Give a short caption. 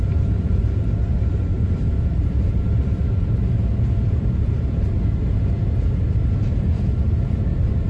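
Passenger jet heard from inside the cabin during takeoff.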